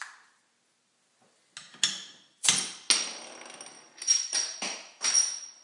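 Crown cap pried off a glass bottle of Coca-Cola with the slide-out bottle opener of an Opena iPhone case: a few clicks, then a sharp pop about three seconds in with a short hiss after it. Several lighter clinks follow, with a high ringing tone through them.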